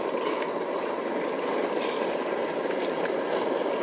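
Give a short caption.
MSR XGK multi-fuel stove burning diesel at full flame under a pot, a steady rushing burner noise. A spoon stirring the frying chicken makes faint light scrapes against the steel pot.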